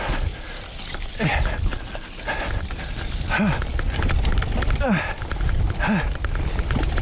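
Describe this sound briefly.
Gravel bike rolling over a rutted grass-and-dirt track, a steady rumble of tyres and wind.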